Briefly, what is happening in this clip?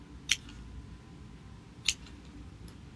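Small orange-handled scissors snipping construction paper: about ten short, separate snips at irregular intervals, each a quick trimming cut into the paper's edge.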